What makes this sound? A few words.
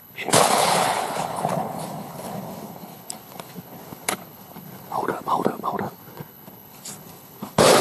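shotgun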